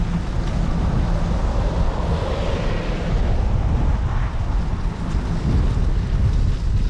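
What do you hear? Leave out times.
Wind buffeting the microphone of a bicycle-mounted action camera while riding, with a steady low rumble of air and tyre noise.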